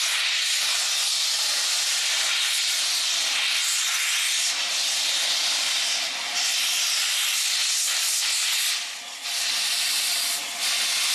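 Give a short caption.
Loud, steady hiss of steam from the open cylinder drain cocks of Southern Railway 'Battle of Britain' class steam locomotive No. 34072 as it moves off, with a few brief dips late on.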